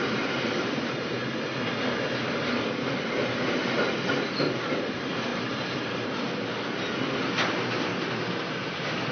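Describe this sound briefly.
Freight train of loaded double-deck car-transport wagons rolling past, a steady rumble and rattle of wheels on the rails.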